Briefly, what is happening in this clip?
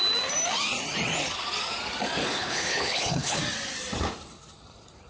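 A brushless electric motor of a large Traxxas RC monster truck whining up and down in pitch as the truck speeds up and slows.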